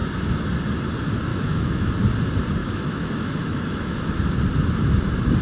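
Steady rushing water noise with uneven low rumbling from wind on the microphone.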